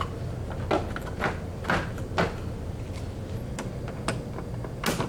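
A handful of faint, irregularly spaced clicks and taps as the control panel assembly's bottom covers are handled and set into place.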